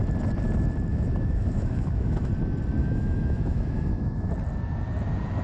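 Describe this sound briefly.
Six-wheel electric skateboard riding on asphalt.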